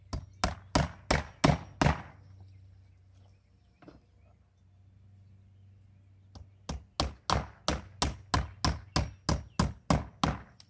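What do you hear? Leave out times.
Hammer driving nails into cedar bevel siding boards.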